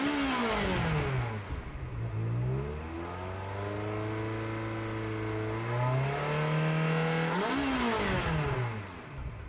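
Ferrari V8 engine revving. The pitch drops away at the start, climbs steadily through the middle and peaks sharply about seven and a half seconds in before falling off. It is loudest at the opening and at that peak.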